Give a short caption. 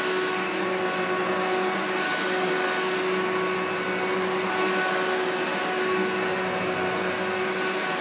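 Dirt Devil Featherlite upright vacuum cleaner running steadily as it is pushed over carpet: an even motor whine and hum over the rush of air.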